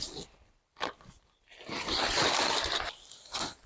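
Fabric rustling as rolled camping gear is pulled from its fabric carry bag and handled, with a sharp click about a second in and a longer rustle of about a second from about halfway.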